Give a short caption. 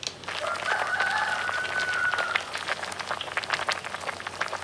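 Neighbourhood ambience with birds chirping.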